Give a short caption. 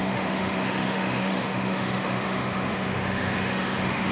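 Richpeace computerized non-stop quilting machine running, its sewing head stitching continuously as the gantry moves: a steady mechanical hum.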